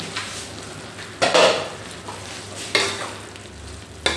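Wooden spatula stirring eggplant pieces in a metal wok: three scraping strokes about a second and a half apart over a faint sizzle of frying.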